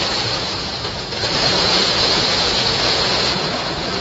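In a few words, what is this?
rain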